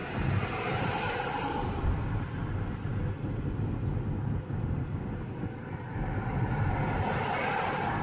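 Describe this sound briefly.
Road and engine noise of a car driving along a town road, heard from the moving car itself as a steady low rumble.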